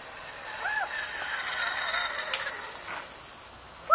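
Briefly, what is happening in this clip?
A zip-line trolley running down its cable, its whir rising as the rider comes near.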